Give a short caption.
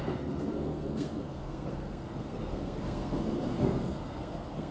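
Keikyu New 1000 series (Siemens GTO) electric train heard from inside the passenger car while running: a steady rumble of wheels on rail with scattered knocks.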